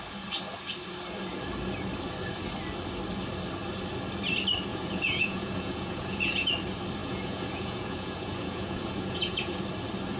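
Small birds chirping: short high calls scattered a second or more apart, with a quick trill about three-quarters of the way through, over a faint steady high hiss.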